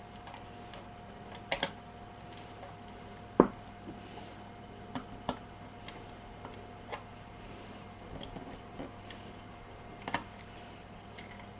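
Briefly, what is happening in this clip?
Screwdriver and sheet-metal power supply housing being handled during reassembly.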